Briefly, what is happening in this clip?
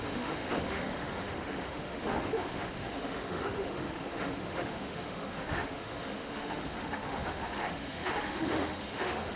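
A steam-hauled passenger train rolling along, heard from an open carriage window: carriage wheels rumbling with irregular knocks and clanks, and the hiss of steam from the BR Fairburn 2-6-4 tank locomotive ahead.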